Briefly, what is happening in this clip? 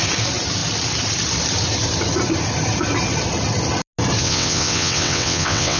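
Beef steak sizzling steadily in hot oil in a frying pan as it sears.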